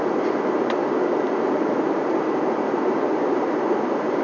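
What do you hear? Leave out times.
Steady rushing cabin noise of a jet airliner in cruise flight, with a few faint clicks.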